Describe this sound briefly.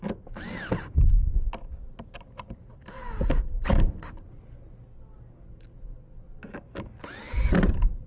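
Cordless drill driving screws into the black plastic motor head of a wet/dry vacuum, in a series of short runs with pauses between.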